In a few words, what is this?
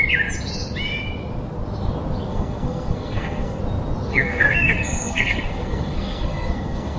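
songbird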